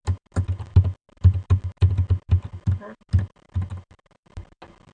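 Computer keyboard typing: a quick, uneven run of keystrokes, each a short thump, thinning out near the end.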